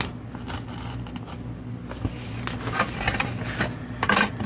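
Paper being torn along the edge of a clear ruler in a few short rips, with paper rustling in between. The loudest rip comes near the end.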